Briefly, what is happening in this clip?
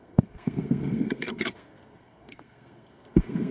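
Shark vacuum running with its extension wand and crevice tool, giving a steady hum with a faint tone, broken again and again by brief scrapes and knocks as the tool is drawn along the baseboard and carpet edge.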